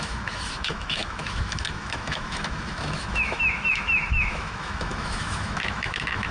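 Light clicks and taps of a hard plastic arm cover being handled and fitted against a motorcycle windscreen arm, with a bird calling a quick run of about five chirps some three and a half seconds in.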